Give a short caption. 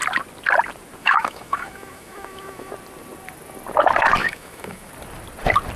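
Ural owl bathing in a shallow pool.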